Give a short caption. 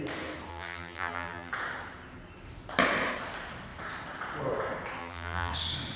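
Table tennis rallies: the ball clicking back and forth off the paddles and the table in quick runs, with short pauses between points.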